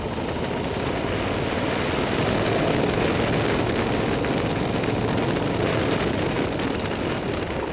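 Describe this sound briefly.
Motorcycle engine climbing a mountain road.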